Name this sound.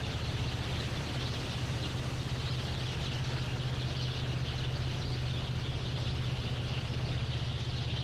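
songbirds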